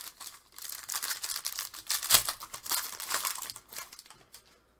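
Foil trading-card pack being torn open and crinkled by hand as the cards are pulled out: a dense run of crackling, with one sharp rip about two and a half seconds in.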